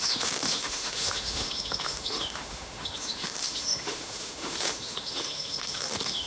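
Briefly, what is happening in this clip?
A pony grazing, tearing off mouthfuls of grass and chewing, heard as faint scattered snaps and crunches.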